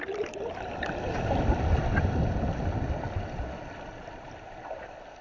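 Splashing as a waterproof action camera goes under the water of a waterfall pool, then the muffled underwater rush of the falling water, dull and low with the highs cut off. It swells in the middle and fades toward the end.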